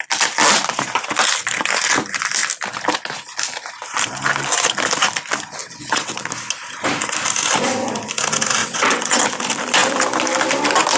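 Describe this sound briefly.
Corrugated cardboard shipping box being torn open by hand: irregular ripping, crinkling and scraping of cardboard and packing tape.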